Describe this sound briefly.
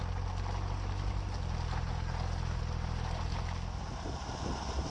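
Vehicle engine running, heard from under the car.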